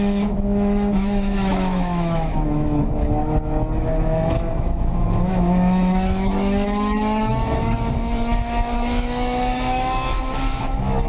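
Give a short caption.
Race car engine heard from inside the stripped cabin on track.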